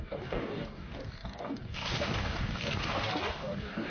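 Water and wind noise around a small fishing boat at sea, a steady low rumble. A broader rushing hiss swells from about two seconds in.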